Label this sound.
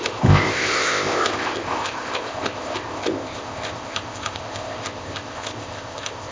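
clockwork timer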